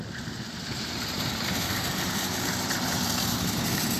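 Boeing 737-800's jet engines on final approach, a steady low rumble that grows slowly louder.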